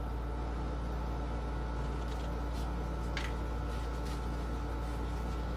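Steady mechanical hum of room equipment running, with a soft click about three seconds in.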